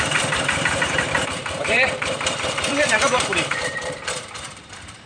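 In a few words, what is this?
motorcycle engine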